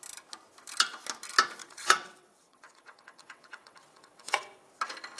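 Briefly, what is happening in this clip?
Hand ratchet clicking in short runs, with metal tools clinking, while an oxygen sensor is loosened from the exhaust pipe.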